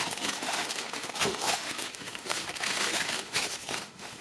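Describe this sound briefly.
Thin clear polyethylene (LDPE) plastic bag crinkling as hands unwrap a plastic toy figure from it. The crinkling comes in four long spells with short pauses between.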